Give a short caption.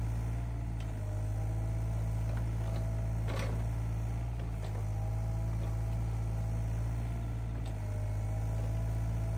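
SANY SY35U mini excavator's diesel engine running steadily under load, with a wavering hydraulic whine over it as the arm works.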